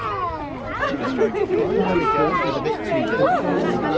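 Overlapping chatter of a crowd of children and adults, several voices talking and exclaiming at once.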